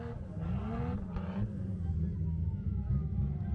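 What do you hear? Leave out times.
Car engine revved hard over and over during a tyre-smoking burnout, its pitch climbing and dropping in quick repeated pulses, with crowd voices and shouting around it.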